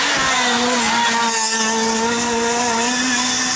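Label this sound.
rally car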